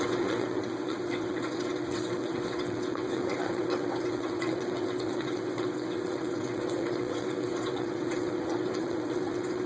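Electric pet water fountain running faintly: a steady pump hum under a soft trickle of water, with a few faint ticks.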